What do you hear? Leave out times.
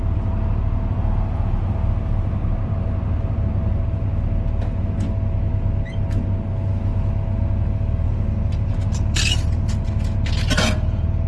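A steady low rumble throughout, with a faint hum, and three short clusters of metallic clicks and clunks from an old Westinghouse bottle vending machine being worked at its selector dial and coin mechanism.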